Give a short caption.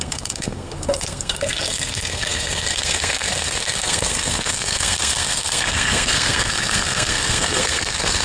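Diced meat and mushrooms sizzling in a pan over campfire embers while being stirred.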